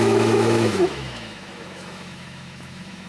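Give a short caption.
Lifted Jeep Cherokee XJ's engine revving under load as it crawls up a rock ledge, in two pushes.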